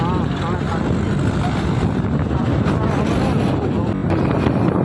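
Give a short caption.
Steady wind and engine noise from a moving two-wheeler.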